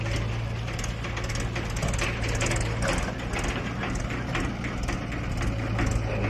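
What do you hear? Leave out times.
Steady drone of diesel engines running from the backhoe loader and tractor, with repeated clatter and knocks of soil and clods tipped from the backhoe bucket into the tractor's trailer.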